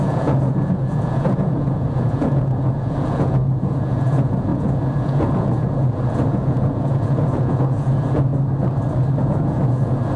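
Tram running along its track, heard from inside the car: a steady low hum over the noise of the wheels on the rails.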